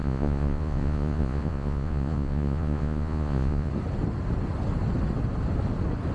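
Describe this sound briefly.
Car driving along an asphalt road: a steady rush of tyre and wind noise, with wind buffeting the microphone.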